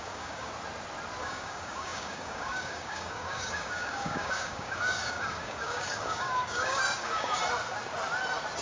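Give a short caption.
A flock of waterbirds calling.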